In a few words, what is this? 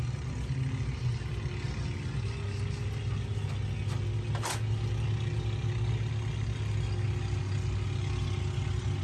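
motor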